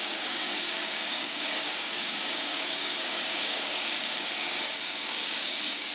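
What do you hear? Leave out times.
A motor runs steadily, driving the blade-pitch mechanism of a 200 hp Kaplan turbine hub during a dry pitch test. It makes a continuous high whir with no breaks.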